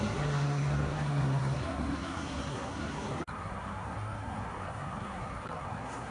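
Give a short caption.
Steady outdoor background noise in a lakeside park, broken by two abrupt cuts; the stretch between the cuts is louder and carries a low steady hum, like a distant engine.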